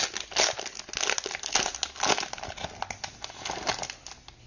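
Foil wrapper of a Parkhurst hockey card pack crinkling irregularly in the hands as the pack is opened and the cards are pulled out.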